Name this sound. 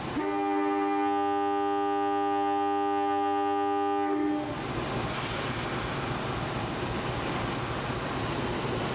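train horn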